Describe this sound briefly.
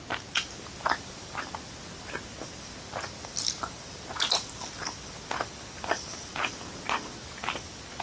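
Close-up eating sounds of roast chicken eaten by hand: soft, irregular chewing and wet mouth clicks.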